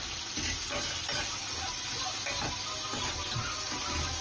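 Sweet peppers frying in butter in a frying pan: a steady sizzle, with a few sharp clicks as they are stirred against the pan.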